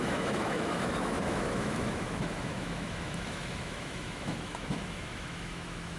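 Northern Ireland Railways Class 4000 diesel multiple unit running in on the rails. Its wheel and engine noise swells about half a second in and eases off as the train slows, with a few short knocks in the second half.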